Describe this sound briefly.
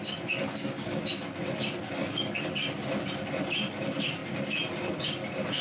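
Hand-cranked rotary egg beater turning in pancake batter.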